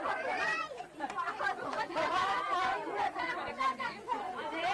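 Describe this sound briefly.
Many people talking at once, their voices overlapping in a loud, continuous chatter.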